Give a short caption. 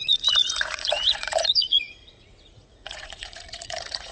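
Birds chirping and trilling now and then.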